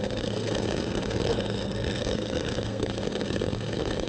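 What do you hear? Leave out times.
Flux-cored wire arc welding.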